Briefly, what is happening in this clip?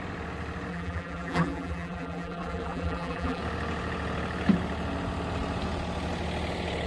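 John Deere 3046R compact tractor's three-cylinder diesel engine running steadily while the tractor works.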